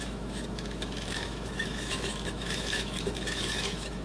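Icing scraper scraping buttercream around the side of a layer cake as the cake turns on a metal turntable: faint scraping with a few light clicks.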